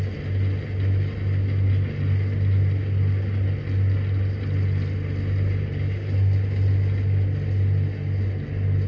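Low, steady machine drone of a crusher: a deep hum with a few higher overtones that swells and dips unevenly about once a second.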